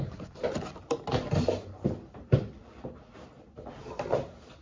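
Scattered soft knocks and clunks of people moving about a room, coming irregularly every second or so with quiet gaps between.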